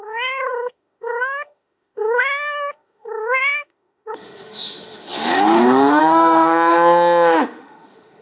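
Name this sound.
cat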